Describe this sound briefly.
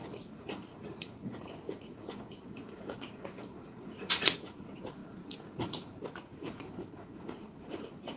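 A person chewing fufu with egusi soup, eaten by hand: soft wet mouth smacks and clicks.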